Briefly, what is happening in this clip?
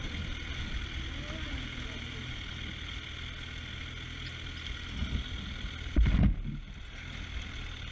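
Motorcycle running, heard through heavy wind noise on a helmet-mounted camera, with a few brief voices and two sharp knocks. Part way through it rises briefly in pitch as if revving.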